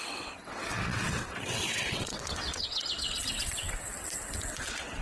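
Wind rumbling on the microphone, with a small bird singing in the background: a quick run of high chirps about two and a half seconds in.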